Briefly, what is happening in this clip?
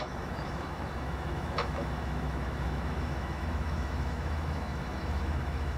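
Steady low outdoor background rumble.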